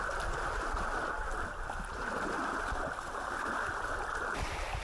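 Small waves lapping and washing over sand and against rocks at the water's edge.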